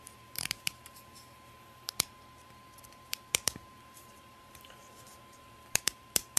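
3D-printed plastic puzzle pieces of a trisected cube clicking and scraping against each other as the tight-fitting third piece is twisted into place, in scattered clusters of sharp clicks.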